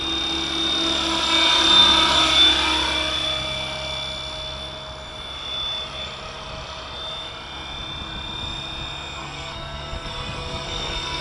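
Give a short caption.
Kasama Dune 600 radio-controlled helicopter in flight.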